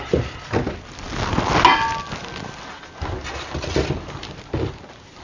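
Handling knocks from a telescope mount's steel tripod in its plastic wrapping as it is lifted out of a cardboard box. One sharp metallic clank about one and a half seconds in rings briefly. A few softer knocks and some rustling follow.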